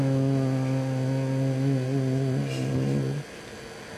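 A man's voice chanting one long, steady low note, like a held mantra drone, that breaks off about three and a half seconds in, leaving only a faint background.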